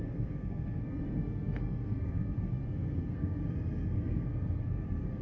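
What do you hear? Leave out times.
Inside the cabin of a Boeing 737-300 on descent: steady rumble of airflow and the CFM56-3 engines.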